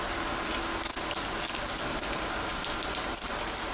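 Sauce squeezed from a small plastic packet onto a cheese-topped corn dog, heard close up as scattered short crackly clicks and squishes.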